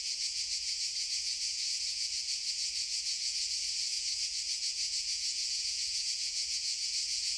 Marangunićevo šetalište, Split, Croatie - Crickets in Split
Crickets in Split, Croatia, Zoom H6
Splitsko-dalmatinska županija, Hrvatska, 24 July